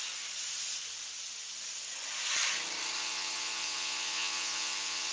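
Airbrush hissing steadily as it sprays white highlights onto painted rivets. About two and a half seconds in there is a click, after which a steady hum joins the hiss.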